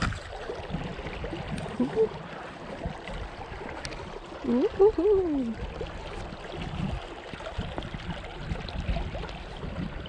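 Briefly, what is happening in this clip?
Creek water flowing and trickling over rocks, a steady rush.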